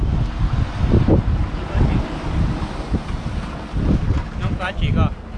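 Wind buffeting the microphone in gusts: a loud, uneven low rumble that rises and falls.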